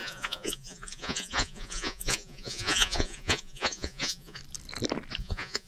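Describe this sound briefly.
Two people biting into and chewing macarons close to the microphone, the crisp shells crunching in many small, irregular crackles with a few louder bites.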